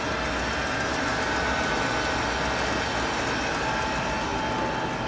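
Canon imagePRESS C1 colour production printer running: a steady mechanical hum with a few faint, steady high whining tones.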